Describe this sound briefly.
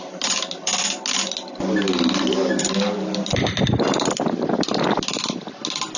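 Hand carving chisels and gouges cutting into a wooden relief panel: an uneven run of sharp clicks and taps as small chips are cut away.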